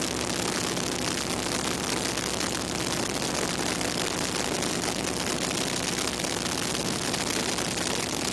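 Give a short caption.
Vintage open-cockpit biplane's radial engine running steadily in flight, heard from the open cockpit with heavy wind rush over the microphone.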